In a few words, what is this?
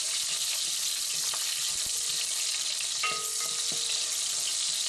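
frying onions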